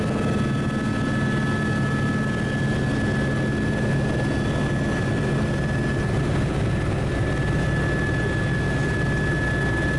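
Helicopter engine and rotor noise heard from inside the cabin in flight: a loud, steady drone with a thin, constant high whine over it.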